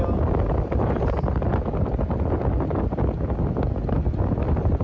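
Loud wind buffeting the microphone: a steady low rumble broken by constant short gusts.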